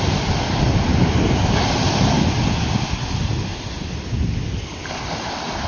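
Small ocean waves breaking and washing up the sand at the water's edge, louder in the first half and easing off after about three seconds.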